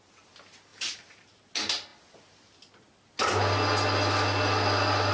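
A few light clicks and a knock, then a Warco GH-1330 gear-head metal lathe is switched on about three seconds in. Its motor and headstock run steadily with a low hum, not yet cutting.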